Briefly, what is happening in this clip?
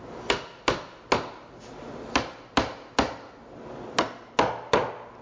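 Sharp knocks on wood, about a dozen in groups of two or three, as the glued tenons of a wooden chair's legs are tapped home into their mortises.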